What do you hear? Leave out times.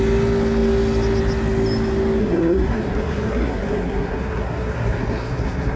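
Street traffic: motor vehicles driving past.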